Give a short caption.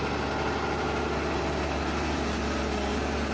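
Doosan wheeled excavator's diesel engine running steadily while the bucket digs into the soil.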